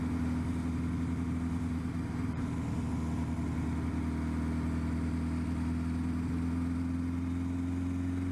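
Kawasaki Concours 1000's inline-four engine running steadily while the bike rides along at town speed, its pitch creeping slowly up over the last few seconds as it picks up speed.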